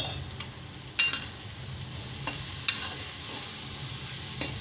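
Onion-tomato masala sizzling in oil in a metal kadhai while a steel ladle stirs it, the ladle clinking and scraping against the pan several times, loudest a little over a second in.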